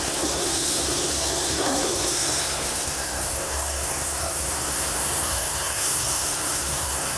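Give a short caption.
STARQ ST W4 PRO electric high-pressure washer running, its water jet spraying against a car's window and door panel with a steady hiss over the low hum of the washer's motor and pump.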